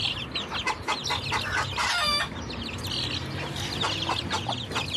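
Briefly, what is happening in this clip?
Chickens clucking.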